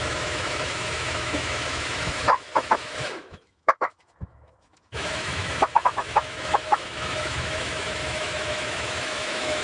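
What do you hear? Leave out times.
Corded DEXP 1000 W handheld vacuum cleaner running.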